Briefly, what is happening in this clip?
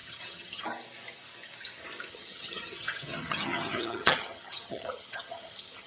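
Tap water rushing through a metal pipe whose mouth is underwater in a steel sink.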